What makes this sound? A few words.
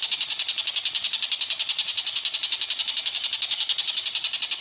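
animal call recording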